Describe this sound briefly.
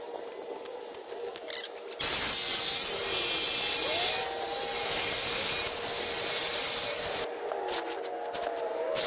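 Jigsaw cutting notches in plywood.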